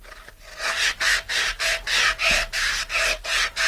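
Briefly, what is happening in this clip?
Sandpaper scuffing a fiberglass rocket tube by hand.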